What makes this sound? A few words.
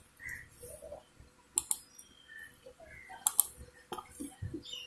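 computer mouse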